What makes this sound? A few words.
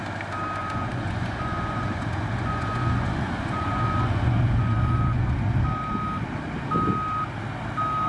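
reverse alarm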